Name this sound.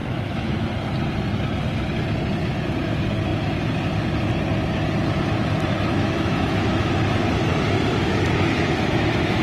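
truck engine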